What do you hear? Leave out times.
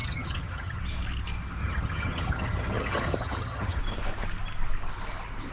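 Birds chirping repeatedly over a low steady rumble.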